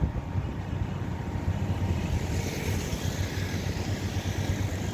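A motor vehicle running along a road: a steady, low engine sound with road noise.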